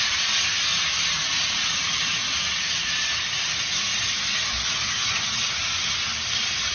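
Several battery-powered toy trains running at once on plastic track: a steady, even whirring hiss of their small motors and wheels.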